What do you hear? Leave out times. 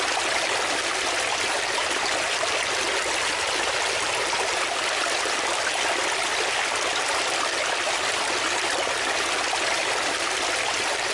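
Shallow brook water running steadily over rocks in small cascades: a continuous, close splashing that is mostly high-pitched, with little low rumble.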